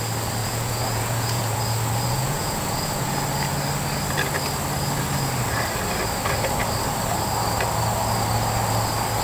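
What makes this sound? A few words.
cricket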